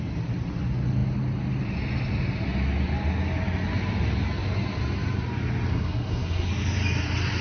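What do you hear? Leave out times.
Road traffic: a motor vehicle engine running steadily.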